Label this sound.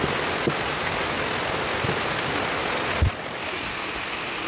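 wood lathe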